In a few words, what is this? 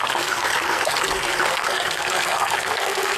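creek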